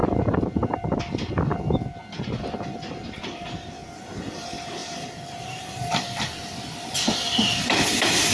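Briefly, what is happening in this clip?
Railway level-crossing warning bell ringing steadily in a pulsing tone.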